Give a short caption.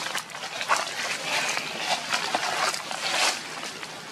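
Dry fallen leaves crackling and rustling under macaques moving over the leaf litter.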